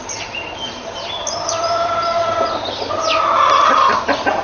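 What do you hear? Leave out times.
House sparrows chirping faintly, short high notes scattered throughout.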